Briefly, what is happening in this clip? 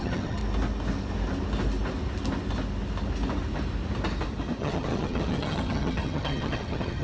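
Diesel freight locomotive horn sounding at a grade crossing: a long blast, a short one and another long blast, over the low rumble of the locomotives' engines.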